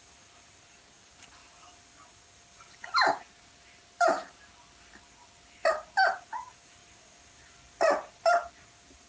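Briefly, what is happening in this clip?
Small puppy barking in short, sharp yips in clusters of two or three.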